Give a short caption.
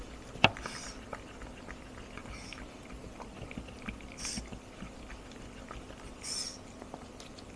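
Pomeranian eating from a plastic bowl.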